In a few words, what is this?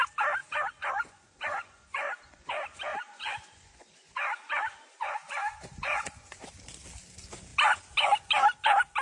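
dog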